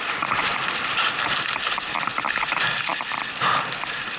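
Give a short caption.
Canyon Strive mountain bike clattering down a rough dirt trail: tyres on dirt and roots, with rapid, irregular knocks and rattles from the frame and chain.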